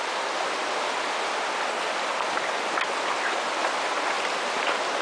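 River water rushing over a shallow stony riffle, a steady hiss, with a few faint clicks over it.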